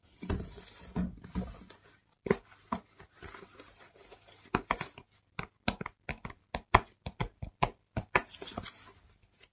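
Fingers tapping and scratching on the rubber soles of a pair of black knit trainers, close to the microphone: soft handling at first, then a run of sharp, irregular taps from about two seconds in, stopping just before the end.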